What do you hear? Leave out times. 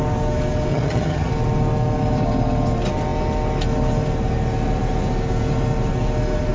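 John Deere 5830 self-propelled forage harvester running under load while chopping corn, heard from inside the cab: a steady drone of engine and chopper tones.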